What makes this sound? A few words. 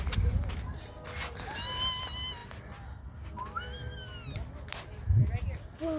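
baby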